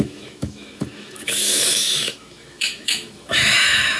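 Mouth sounds: several sharp lip or tongue clicks and two short, breathy exhales.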